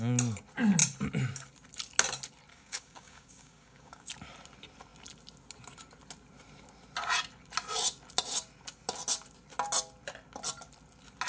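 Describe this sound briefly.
A metal spoon scraping and clinking against a metal frying pan as fried rice is scooped up and eaten, in irregular clusters of quick strokes with quieter gaps between.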